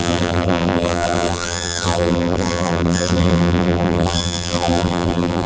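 160-ton all-electric injection moulding machine running its cycle: a servo motor whine rises in pitch, holds and falls away, twice, about two and a half seconds apart, over a steady machine hum.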